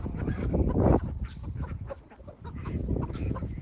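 Flock of chickens clucking while feeding, with a brief louder rush of noise about a second in.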